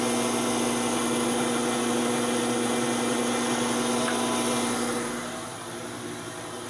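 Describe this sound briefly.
Benchtop drill press motor running with a steady, even hum.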